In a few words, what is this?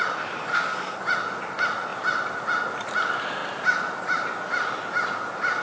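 crow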